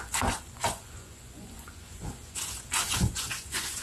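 Utensil working broth-soaked crumbled cornbread in a mixing bowl: three quick knocks in the first second, then a pause, then soft scraping and squishing near the end.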